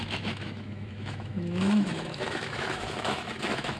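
Water boiling and bubbling in a steel pot while a block of dried instant noodles drops in and its plastic packet crinkles, with a short low hum about two seconds in.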